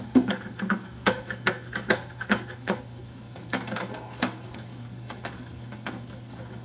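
Hard plastic clicks and knocks from hands pulling at the cabin top and hull of an Atlantio 059 RC boat: a quick irregular run of about a dozen clicks in the first half, then a few scattered ones near the end.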